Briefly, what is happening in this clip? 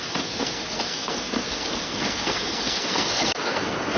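Heritage steam train running, with steady wheel-on-rail noise and carriage rattle.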